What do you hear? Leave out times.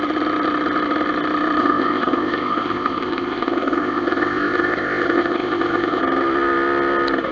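Dirt bike engine running under way on a gravel road.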